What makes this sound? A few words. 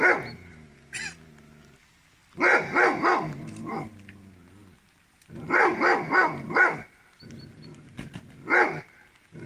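dog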